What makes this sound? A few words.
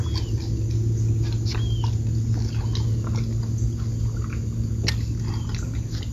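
trolling motor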